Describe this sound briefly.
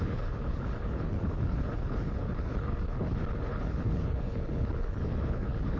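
Motorcycle riding at road speed in traffic, a steady engine hum under heavy wind noise on the microphone.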